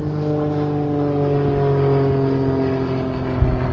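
A steady engine drone from a motor out of shot, its pitch slowly falling.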